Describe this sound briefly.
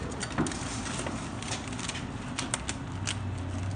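A plastic candy wrapper crinkling as it is handled, with irregular small clicks and crackles.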